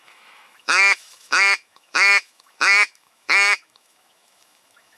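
Five loud, evenly spaced mallard-style quacks in a row, a little over half a second apart.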